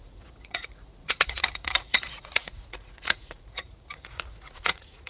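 Bungee-corded pole sections of a folding camp bed clicking and clinking together as they are drawn from their bag and fitted, with a quick run of clicks about one to two seconds in and a few single clicks after.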